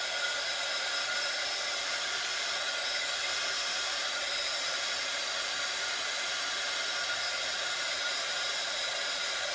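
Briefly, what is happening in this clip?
Craft heat gun blowing steadily, drying freshly inked ribbons.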